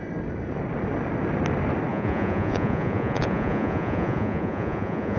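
Airflow rushing over the onboard camera of an unpowered F3K hand-launched glider in flight: a steady, loud wind noise on the microphone, swelling in the middle and easing toward the end as the glider slows to land. A few sharp clicks break through it.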